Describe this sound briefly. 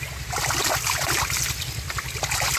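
Hands splashing and sloshing in shallow muddy water, in irregular bursts of trickling and splashing, over a steady low rumble.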